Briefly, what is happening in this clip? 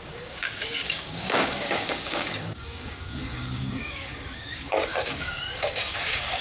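Steady high-pitched insect drone.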